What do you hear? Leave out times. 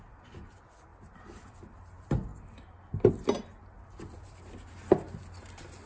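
Handling noises on a wooden workbench: about five short knocks and clunks as a metal fuel filter canister and parts are set down.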